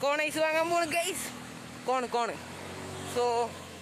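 A young man's voice talking in short phrases over the faint, steady low hum of a vehicle engine running.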